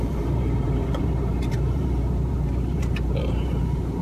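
Car engine idling, heard as a steady low rumble from inside the cabin, with a few light clicks; the rumble drops away about four seconds in.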